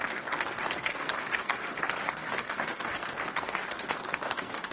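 Audience applauding: many people clapping together in dense, steady applause.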